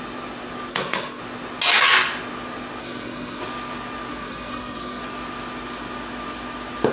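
Kitchenware clinking as a measuring cup of flour is levelled with a metal knife and tipped into a mixing bowl: two sharp clicks about a second in, a brief scraping clatter just after, and one knock near the end.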